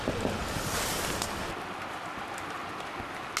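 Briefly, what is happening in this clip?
Hotteok dough being handled and pressed onto a metal pan on a wood stove: light taps and soft rustling over a steady rushing background noise.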